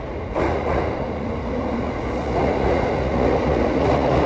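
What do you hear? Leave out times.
Nikko Line 'Iroha' 205-series electric train pulling away and passing close by.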